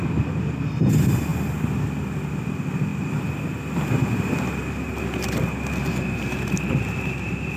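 Vehicle driving slowly over a rough dirt road, heard from its loaded roof: a steady low rumble with a thin high whine, and sharp knocks as it jolts over bumps, the loudest about a second in.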